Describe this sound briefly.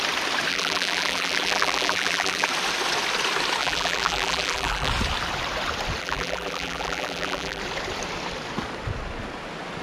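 Rushing water of a mountain stream.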